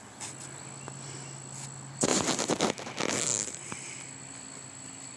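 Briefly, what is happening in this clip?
Low background hiss with a thin, steady high-pitched whine.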